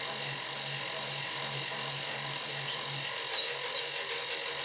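Harbor Freight mini milling machine running, its end mill cutting a slot in an aluminum bar as the table is fed. A steady motor and cutting noise, with a low pulsing throb that stops about three seconds in.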